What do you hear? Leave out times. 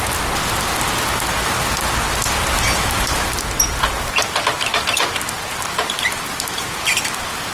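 Steady rain falling.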